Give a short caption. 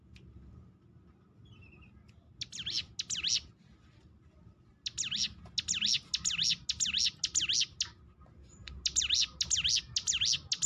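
Hill prinia (ciblek gunung) singing.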